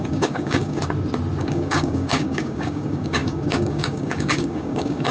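Metal spoon stirring thick oatmeal in a bowl: irregular clicks and scrapes as the spoon knocks against the bowl's sides.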